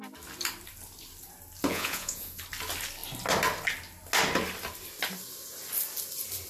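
Water sloshing and splashing, with a few sharp knocks and clatters, like something being washed in a basin or pot.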